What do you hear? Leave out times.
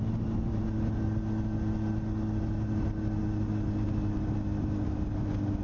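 Honda 919's inline-four engine running at a steady cruise through its stock exhaust, its note holding an even pitch with only slight dips and rises.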